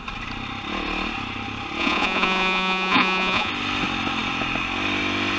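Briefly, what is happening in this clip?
KTM 525 XCW dirt bike's single-cylinder four-stroke engine under way, its pitch rising and falling again and again as the throttle is opened and closed.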